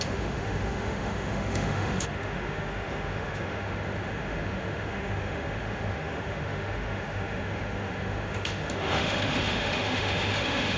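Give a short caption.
Milling machine running a 20 mm slot drill through a bracket.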